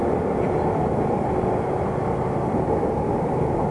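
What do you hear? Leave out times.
Motorcycle engine running while riding, its pitch wavering up and down with the throttle, over steady road and wind noise.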